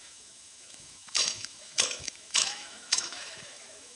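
Four sharp mouth clicks about half a second apart, lips smacking close to the microphone to mimic someone chewing popcorn noisily.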